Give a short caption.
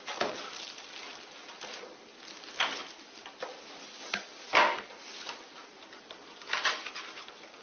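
Unpacking from a cardboard box: irregular knocks and clatters as parts are set down on a wooden tabletop.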